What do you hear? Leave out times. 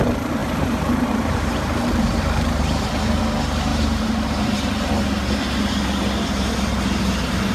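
Police helicopter's engine and main rotor running on the ground, a loud, even drone with a steady low hum.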